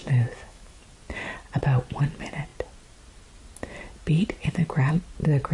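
A woman's soft, partly whispered voice speaking in short phrases with pauses between them.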